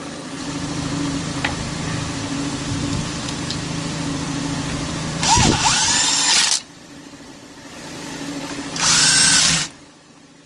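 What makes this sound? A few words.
cordless drill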